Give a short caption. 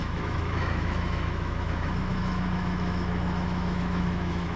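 Diesel engine of a JCB construction machine running steadily at low revs, heard from inside its cab.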